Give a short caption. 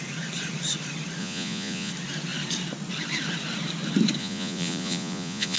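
Baitcasting rod and reel being handled from a kayak: the reel is wound in.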